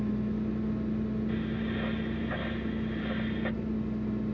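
Bell 4206D tractor's diesel engine running steadily, heard inside the cab, as it pulls a tile plow slowly into the ground. A high whine joins for about two seconds in the middle.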